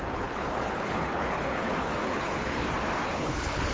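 Torrential rain pouring steadily on a sailing yacht and the sea around it, an even hiss with no breaks.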